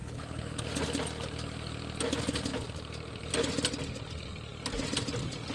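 Small engine of a water pump running steadily, with scattered sharp clatters over its drone.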